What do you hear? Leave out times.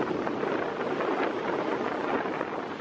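Steady wind buffeting the microphone, over the wash of rough sea surf breaking on the beach.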